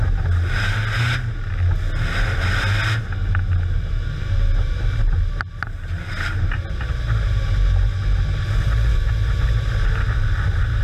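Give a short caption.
Off-road trial vehicle's engine running, heard from inside its cabin.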